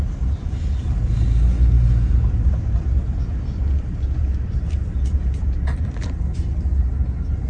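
Steady low rumble of a car driving slowly on an unpaved road, heard from inside the cabin, with a few faint clicks a little past halfway.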